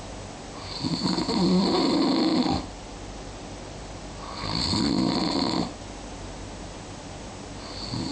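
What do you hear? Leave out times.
Snoring in a slow, regular rhythm.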